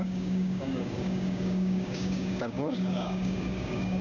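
Steady low hum inside a Dhaka Metro Rail carriage as the train runs, with a steady haze of noise under it.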